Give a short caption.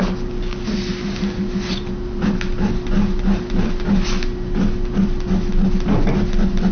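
A fine 01 fineliner pen hatching on sketchbook paper.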